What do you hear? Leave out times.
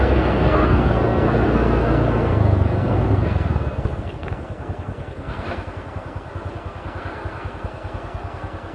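Motorcycle engine running as the bike is ridden over a rough dirt track, its pitch rising and falling with the throttle.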